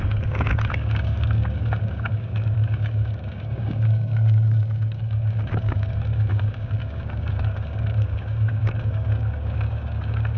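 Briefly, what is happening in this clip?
Underwater sound through a submerged GoPro: a dense, irregular crackle of clicks and pops over a steady low hum.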